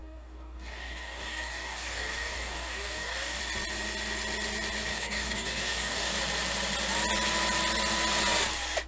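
Small power drill boring into the rivet post of a 1:64 diecast metal car casting. It starts about half a second in and grows louder as its pitch wavers with the load, then stops suddenly near the end as the bit slips, breaking into a void in the post.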